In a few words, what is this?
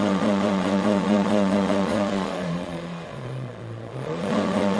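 car engine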